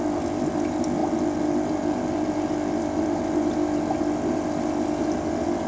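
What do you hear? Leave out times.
Aquarium pump humming steadily, with water bubbling from a stream of air bubbles rising in the tank.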